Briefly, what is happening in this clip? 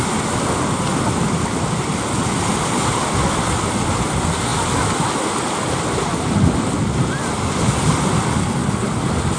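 Small waves washing steadily onto a sandy shore, with wind on the microphone.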